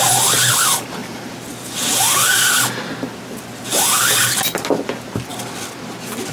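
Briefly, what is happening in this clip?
Nylon paracord drawn through a woven wrap on a rifle's folding stock.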